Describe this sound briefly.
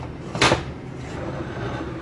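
Stainless steel pressure cooker lid being fitted and closed: a string of sharp metal clinks and knocks.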